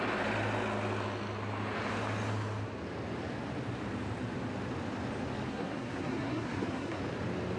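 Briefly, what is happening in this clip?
City street traffic: a steady wash of road noise.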